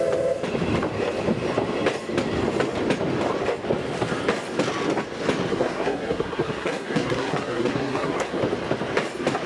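A steam locomotive's whistle, several tones sounding together, cuts off under half a second in. Then the wheels of passing passenger coaches clatter over the rail joints in a fast, uneven run of clicks and knocks over a steady rumble.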